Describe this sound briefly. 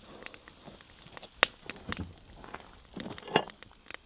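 Waffle batter sizzling on a hot cast iron waffle iron over a wood-fired rocket stove, with a steady hiss and scattered pops and crackles.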